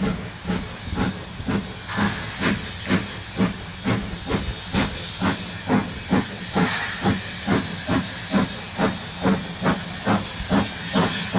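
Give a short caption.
Steam locomotive A 428 working a train, with regular chuffs from its exhaust that quicken and grow louder as it picks up speed and draws near. A steady high steam hiss runs over the beats.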